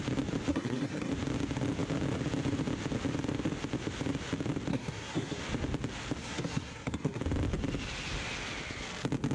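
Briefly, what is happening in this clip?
Fireworks going off in a dense, continuous barrage of rapid bangs and crackling.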